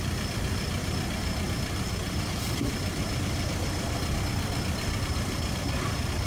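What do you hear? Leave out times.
Small hatchback's engine running at low revs with a steady low hum while the car creeps back and forth in a tight parking space.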